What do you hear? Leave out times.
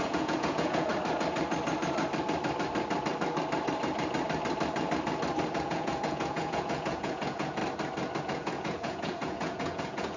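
CNY E960 portable embroidery machine stitching a design in embroidery mode: a fast, even chatter of needle strokes over a steady motor whine.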